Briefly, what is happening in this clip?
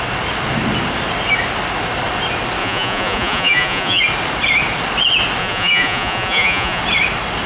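Outdoor ambience with a steady background hiss.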